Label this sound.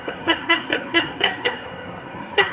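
parakeet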